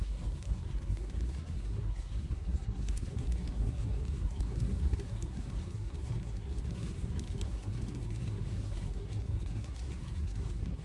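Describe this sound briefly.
Steady low rumble of a car driving on a wet freeway, heard from inside the cabin: tyre and road noise with the engine underneath.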